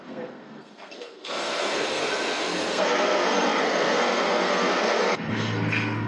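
Stick vacuum cleaner switched on about one and a half seconds in, its motor spinning up into a steady whine and rush of air that gets louder about halfway through, then stopping abruptly near the end.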